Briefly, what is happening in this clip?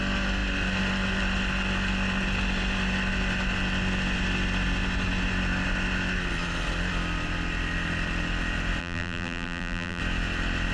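Arctic Cat 454 ATV's single-cylinder four-stroke engine running under throttle while riding.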